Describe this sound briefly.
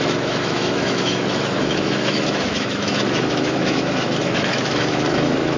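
Go-kart's small engine running steadily as the kart drives across a grassy field.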